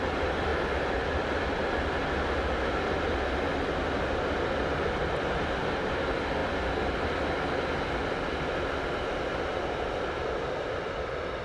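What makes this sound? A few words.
freight train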